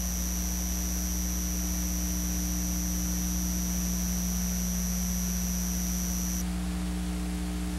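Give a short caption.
Steady electrical hum and hiss from an analog videotape recording.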